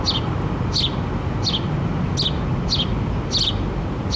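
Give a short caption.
House sparrow chirping steadily.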